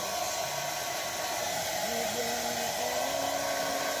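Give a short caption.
Handheld electric hair dryer blowing steadily on a small dog's fur.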